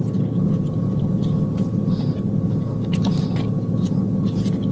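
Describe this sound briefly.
Pages of a spiral-bound paper desk calendar being turned and handled: scattered soft paper clicks and rustles over a steady low background hum.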